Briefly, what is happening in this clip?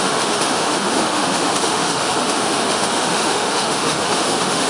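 Small fast stream cascading over rocks in a short waterfall: a steady, unbroken rush of falling water.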